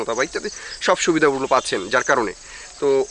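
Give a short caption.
A man's voice speaking almost without pause, over a steady high-pitched insect drone that runs underneath.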